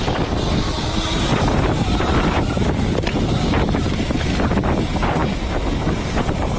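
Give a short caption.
Sur-Ron electric dirt bike riding fast along a leaf-covered dirt trail: a loud, steady rush of wind on the microphone and tyres on the ground, with occasional knocks from bumps.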